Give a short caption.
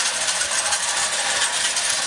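Marx clockwork toy locomotive running on tinplate track: the wound spring motor's gears whir steadily and the wheels rattle along the rails.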